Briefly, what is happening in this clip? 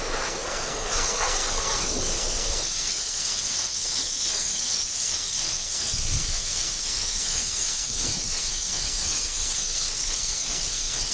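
Loud, steady high-pitched hiss.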